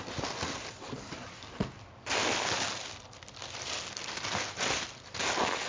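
Plastic air-cushion packing pulled from a cardboard box and handled, crinkling in loud bursts from a little under halfway in, after a few small knocks and scrapes of the box.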